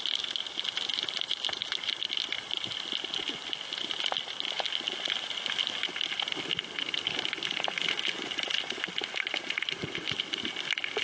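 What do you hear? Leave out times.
Underwater coral-reef crackle: a dense, irregular patter of tiny clicks, the background sound typical of snapping shrimp on a reef.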